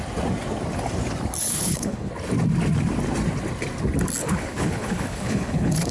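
Strong wind buffeting the microphone on a small boat in rough, choppy water, as a gusting low rumble. Three brief high hisses come through about one and a half, four and five and a half seconds in.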